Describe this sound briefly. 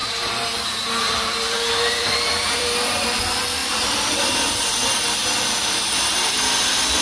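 Electric motors of small indoor RC aircraft: a low, wavering propeller buzz.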